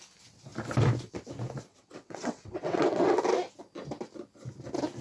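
Cardboard product box being handled and turned over on a tabletop: a sharp knock about half a second in, then rustling and scraping of cardboard twice more.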